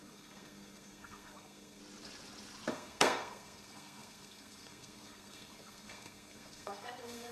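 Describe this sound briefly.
Steady low hum with a light trickle of water, typical of an aquarium sump filter's pump running.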